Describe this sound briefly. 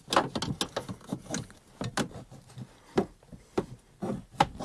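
Irregular clicks and knocks from hands working a carpet-covered panel loose from the base of a van seat, over the battery compartment and wiring.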